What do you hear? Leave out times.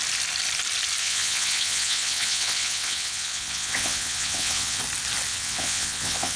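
Chopped red bell pepper and onion sizzling in hot oil in a frying pan, a steady hiss.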